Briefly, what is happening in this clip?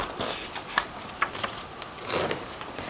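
Pages of a picture book being turned and handled: soft paper rustling with a few light taps and clicks.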